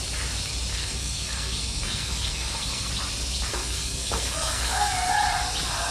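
A rooster crowing once, faint and drawn out, starting a little past the middle and lasting about two seconds, dropping in pitch at the end, over a quiet steady background.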